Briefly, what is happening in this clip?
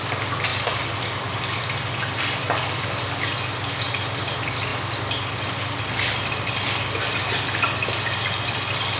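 Egg frying in a wok, sizzling steadily, with a few sharp knocks and scrapes of a spatula against the pan.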